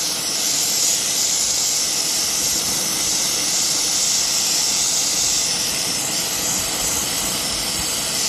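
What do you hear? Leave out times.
Gas torch flame hissing steadily while it heats a dented two-stroke expansion chamber that is pressurised with air to about 60 PSI, so the dent pushes out.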